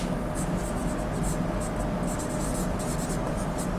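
Marker pen writing by hand on a whiteboard: a faint run of short, irregular strokes as a word is written out.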